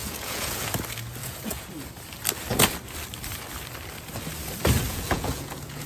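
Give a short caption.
Plastic trash bags and cardboard boxes rustling and crinkling as a gloved hand rummages through rubbish in a dumpster, with irregular bumps and knocks.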